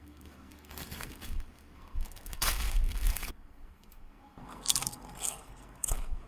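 Ridged potato chips crunching in several irregular bursts.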